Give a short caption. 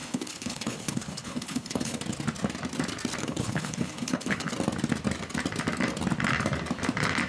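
Small high-speed ~3 lb robot spinning in place, its ODrive-driven brushless motors and tires making a rattling whir that grows steadily louder as it spins faster.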